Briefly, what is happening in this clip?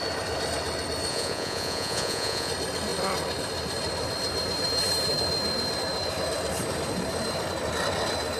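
Tatra 815 6x6 trial truck's diesel engine running steadily under load on a steep dirt slope, with a thin high whine over it.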